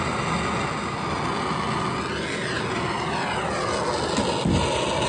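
Handheld gas torch burning with a steady rushing hiss as it heats a copper pipe fitting to sweat solder into the joint; the rush changes tone partway through as the torch is moved. A single sharp knock about four and a half seconds in.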